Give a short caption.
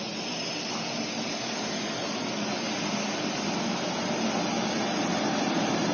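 A steam locomotive running slowly toward and past the listener, its steam hiss growing steadily louder as it nears.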